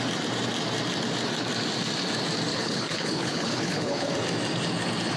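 Hornby OO gauge GWR Dean Goods 0-6-0 model locomotive running along the track, a steady whir of its small electric motor with the light rattle of its wheels on the rails. There is a short click about three seconds in.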